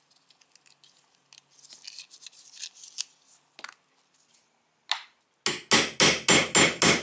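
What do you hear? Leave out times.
Hammer tapping a pin punch against the rusty steel slide of a Tokarev pistol clamped in a vise, to drive a pin out.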